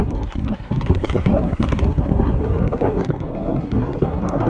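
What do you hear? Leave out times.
Wind buffeting the microphone while a mountain bike rides over a rough dirt and gravel trail, with a constant noise and frequent short rattles and knocks from the bumpy ground.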